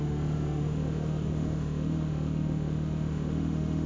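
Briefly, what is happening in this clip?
Quad (ATV) engine running at a steady low speed while towing a sled through snow.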